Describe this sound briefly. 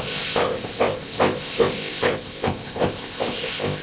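Steam locomotive Reno, a 4-4-0, under way: a steady rhythm of exhaust chuffs over continuous steam hiss.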